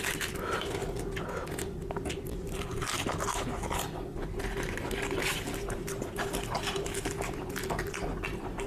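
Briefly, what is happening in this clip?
Close-miked eating: biting and chewing mutton curry and luchi by hand, with many short wet mouth clicks and smacks throughout and a few longer squelchy bites. A faint steady hum runs underneath.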